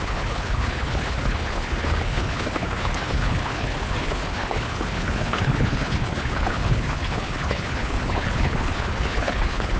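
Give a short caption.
Heavy rain drumming steadily on a canvas tent.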